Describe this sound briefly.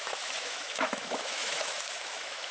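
Shallow rocky stream running steadily, with frequent short splashes as people wade through it and work their hands in the water.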